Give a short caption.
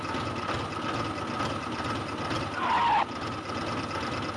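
Birds chirping and trilling over a steady high-pitched tone.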